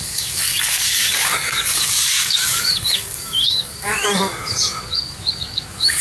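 Small birds chirping in short high calls through the second half, with one lower call that drops in pitch about four seconds in. Over it come repeated bursts of rustling.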